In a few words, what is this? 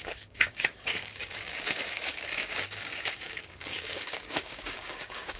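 plastic bag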